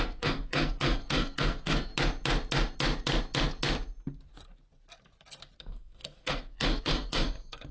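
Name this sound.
hand tool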